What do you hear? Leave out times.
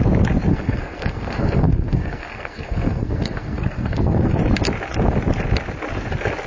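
Bicycle riding over a rough dirt track, picked up by a handlebar-mounted camera: tyre noise with small clicks and rattles from the bike.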